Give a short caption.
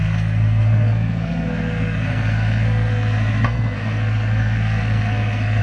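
Diesel engines running steadily as a crawler excavator loads soil into the trailer of a Sonalika International DI 50 tractor standing at idle.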